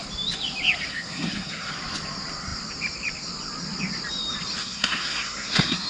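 Outdoor ambience: a steady, pulsing high insect drone, with short bird chirps scattered through it and a couple of faint knocks near the end.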